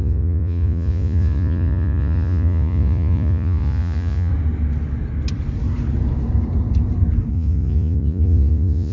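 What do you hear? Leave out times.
Steady low rumble of a car driving on the road, engine and tyre noise heard from inside the moving car's cabin.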